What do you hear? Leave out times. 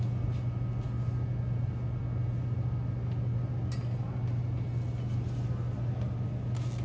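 Steady low hum of supermarket machinery around refrigerated produce cases, with a couple of faint clicks.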